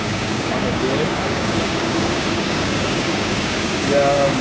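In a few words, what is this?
press brake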